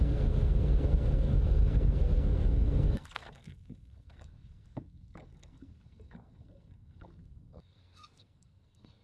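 Boat's outboard motor running at speed, loud with wind noise on the microphone, for about three seconds before it cuts off abruptly. After that come faint splashing and small clicks as a fish is played at the surface beside the boat.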